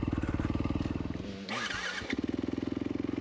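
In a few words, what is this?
dirt bike engine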